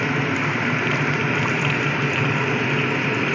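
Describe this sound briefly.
Katla fish curry with potatoes boiling in a kadai: a steady bubbling with faint scattered pops.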